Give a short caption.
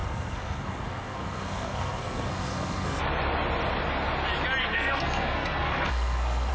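Steady road traffic noise from a busy freeway. It changes abruptly several times, as separate clips are cut together.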